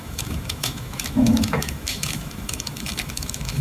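Gold mirror-block Rubik's cube being turned by hand: an irregular run of quick plastic clicks as the layers are twisted.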